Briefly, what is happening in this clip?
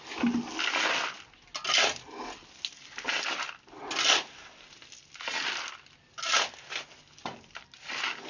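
Steel shovel scraping into a heap of gravel mix and tipping it into plastic buckets: a run of irregular scrape-and-clatter strokes of stones on metal and plastic.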